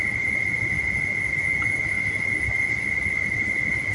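A faint, steady high-pitched whine on one unchanging pitch, with a fainter, higher tone above it, over low background hiss.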